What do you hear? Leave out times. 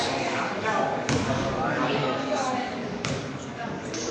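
Basketball bounced a few times on a hardwood gym floor, as a shooter dribbles before a free throw, over the chatter of spectators in a large gymnasium.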